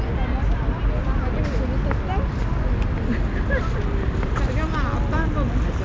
대한민국 서울특별시 서초구 잠원동 122 - Banpo Hangang Park, People taking walk
Banpo Hangang Park, People taking walk
반포한강공원, 사람들 산책하는 소리